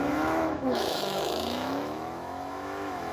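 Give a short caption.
Ford Mustang's engine revving hard through a donut burnout, its pitch climbing and falling as the throttle is worked.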